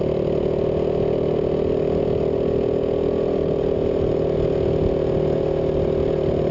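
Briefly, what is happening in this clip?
Rental go-kart engine running hard, its pitch rising and falling with the revs.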